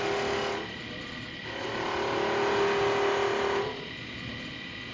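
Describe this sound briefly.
Wood lathe running while a parting tool cuts grooves into a spinning wooden spindle.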